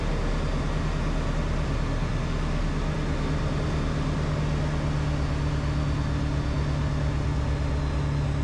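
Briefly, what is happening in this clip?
Diamond DA20 light aircraft's piston engine and propeller droning steadily in flight, heard from inside the cockpit.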